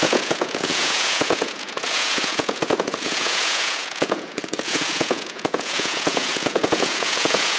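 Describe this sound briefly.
Consumer fireworks going off overhead: aerial bursts of glittering stars that crackle as a dense stream of rapid small pops.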